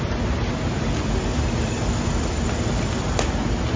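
Steady low outdoor rumble, with a single sharp click about three and a half seconds in as a lidded plastic drink cup is handled.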